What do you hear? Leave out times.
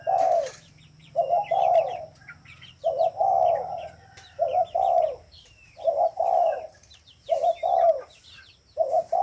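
Spotted dove cooing over and over.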